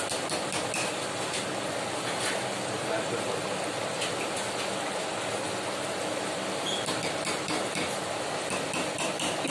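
Metal ladle knocking and scraping against a large metal cooking pot as cream is stirred into a simmering paneer curry. There is a short run of clinks at the start, then a denser run of quick knocks through the last three seconds.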